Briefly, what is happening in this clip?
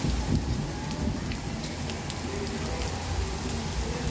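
Heavy rain falling steadily on concrete steps and plant leaves, with scattered single drops ticking close by.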